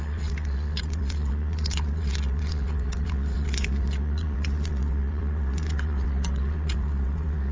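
Mantis shrimp shell cracking and crackling as it is peeled by hand, many small irregular clicks. Under it runs a loud, steady low engine hum.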